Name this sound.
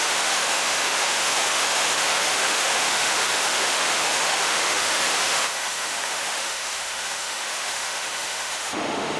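rain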